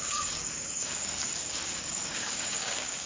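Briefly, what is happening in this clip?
Steady high-pitched drone of forest insects, with a few short, low bird trills from babblers (tepus) calling in the undergrowth.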